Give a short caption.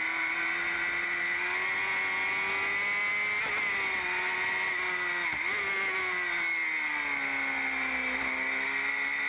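Single-seater formula race car engine heard from an onboard camera at speed on track. The revs climb and fall slowly through the bends, broken by several sudden short dips in pitch.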